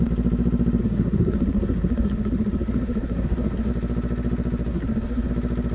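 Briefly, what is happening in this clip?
Kawasaki Z400's parallel-twin engine idling steadily through a Hotbodies MGP slip-on exhaust, heard close to the outlet.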